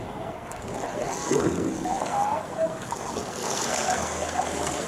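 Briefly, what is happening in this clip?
Coxed four rowing shell passing on a river: a steady rush of water from the hull and oars, with a couple of louder swishes and faint, indistinct voices now and then.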